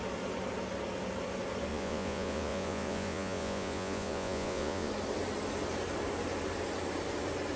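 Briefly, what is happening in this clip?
Bobcat T740 compact track loader's diesel engine running steadily at a constant speed.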